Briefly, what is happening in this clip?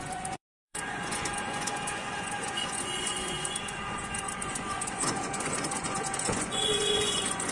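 Riding in an open e-rickshaw along a lane: a steady whining drone over road and traffic noise.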